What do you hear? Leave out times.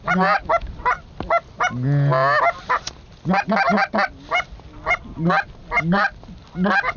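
Canada goose honks and clucks.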